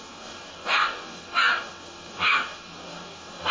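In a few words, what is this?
dog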